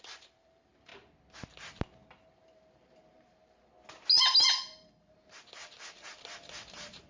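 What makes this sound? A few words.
galah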